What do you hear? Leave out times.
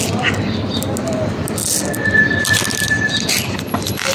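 Cats crunching dry kibble off stone paving.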